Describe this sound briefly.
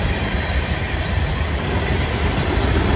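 Freight train's loaded rock hopper cars rolling past, steel wheels on the rails making a steady rumble with clickety-clack over the rail joints.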